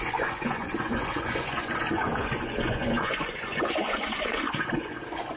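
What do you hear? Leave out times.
Spring water pouring steadily from a pipe and splashing onto rocks.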